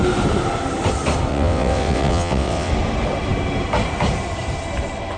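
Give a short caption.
JR Kyushu 815 series electric train pulling into the platform: its motors whine with a tone that slowly falls in pitch as it slows.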